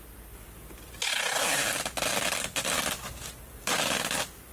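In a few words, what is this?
plastic wrap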